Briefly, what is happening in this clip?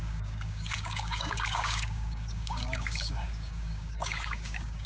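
Light, intermittent splashing and sloshing of water as a small hooked carp is played and brought in at the bank, over a steady low rumble.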